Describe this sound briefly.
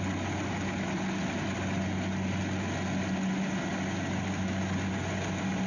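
Kubota rice combine harvester's diesel engine running steadily under working load as it cuts through the rice.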